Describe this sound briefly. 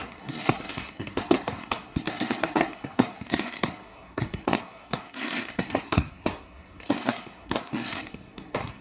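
Fireworks going off.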